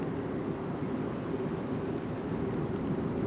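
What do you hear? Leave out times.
Steady low drone of a ship's engines and machinery, with a wash of water and wind noise over it.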